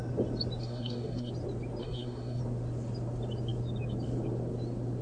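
Outdoor ambience: a steady low hum over a low rumble, with faint, scattered bird chirps.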